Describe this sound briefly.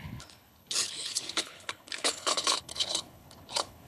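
Camping gear being set up by hand: knocks and clacks of a folding wooden low table, clinks of small metal parts and rustling of a fabric bag. The sounds come as a string of short, sharp clicks and knocks with stretches of rustling between them.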